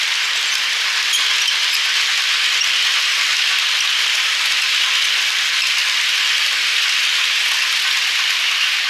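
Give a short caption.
HO scale model passenger cars rolling along the track close by: a steady rolling noise of wheels on rail, with a few light clicks.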